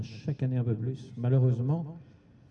Place de l'Albertine, Bruxelles, Belgique - Reading the names of the 76 homeless people who died on the street in 2021
A tree was planted 12 years ago to honor the homeless who died on the streets.
Un arbre a été planté il y a 12 ans pour rendre hommage aux morts de la rue.
Chaque année la liste de tous ceux qui sont morts dans la rue est lue ici.
Tech Note : Olympus LS5 internal microphones.
Brussel-Hoofdstad - Bruxelles-Capitale, Région de Bruxelles-Capitale - Brussels Hoofdstedelijk Gewest, België / Belgique / Belgien